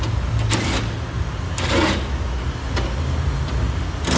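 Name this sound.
cordless drill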